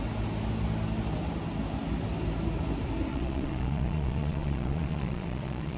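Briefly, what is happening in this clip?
Street traffic noise with a vehicle engine running at a steady idle close by.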